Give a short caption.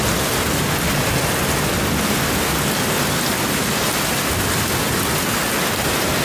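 Steady rain with thunder rumbling.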